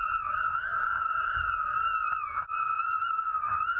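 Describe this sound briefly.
Wind whistling over a GoPro rigged on a kitesurfing kite's lines: one steady high whistle with overtones that wavers a little in pitch, over low wind buffeting on the microphone.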